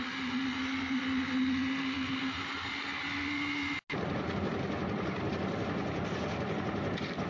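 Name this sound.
concrete mixer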